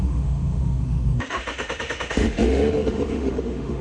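Kimera EVO37's supercharged inline four-cylinder engine running just after start-up. About a second and a half in the sound changes sharply to quick revs that rise and fall.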